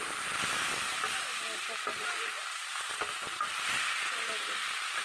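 Noodles and vegetables stir-frying in oil in a metal kadai: a steady sizzle, with a spatula knocking against the pan a handful of times, loudest about three seconds in.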